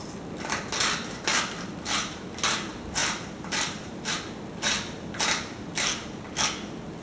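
Hand-twisted salt grinder milling salt: about a dozen short, dry grinding rasps at roughly two a second, stopping shortly before the end.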